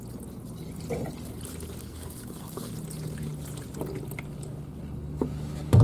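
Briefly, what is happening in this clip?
Solvent being poured and dripping as a dismantled mower gearbox is flushed out of its sludge, over a low steady hum.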